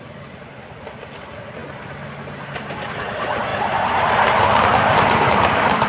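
Miniature railway train running along the track, growing steadily louder over about four seconds as it comes near, with scattered sharp clicks.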